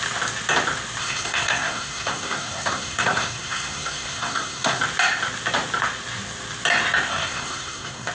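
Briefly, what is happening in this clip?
Shredded beef with chopped onion, garlic and serrano chili frying and sizzling steadily in a pan as the onion softens, while a utensil stirs and scrapes the pan with irregular clacks.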